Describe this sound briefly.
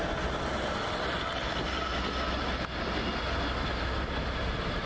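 GBRf Class 66 diesel-electric locomotive, with its two-stroke V12 diesel engine, running as it hauls a train of covered hopper wagons slowly past. Its steady engine rumble mixes with the wagon wheels rolling over the track and a few thin steady squealing tones.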